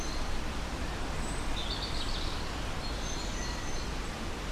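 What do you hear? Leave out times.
Steady outdoor ambience: an even, low rumble of background noise with scattered short, high bird chirps.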